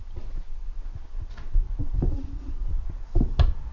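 Rumbling handling noise on the recording device's microphone, with several dull thumps and a sharper knock about three and a half seconds in, as the device is picked up and moved to a new view.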